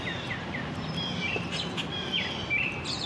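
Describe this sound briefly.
Several songbirds chirping and trilling over a steady outdoor hiss.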